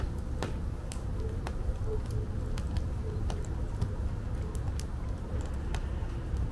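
Wood fire in a fire pit crackling: irregular sharp pops and snaps, several a second at times, over a low steady rumble.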